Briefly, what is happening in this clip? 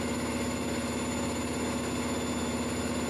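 Indesit front-loading washing machine on a fast spin: the motor and drum give a steady, even hum with a whine running through it.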